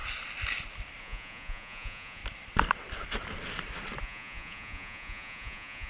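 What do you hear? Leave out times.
Rough sea breaking and washing over rocks at the shoreline.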